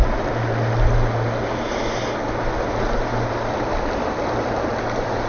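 Steady rush of a river's current flowing past rocks and boulders.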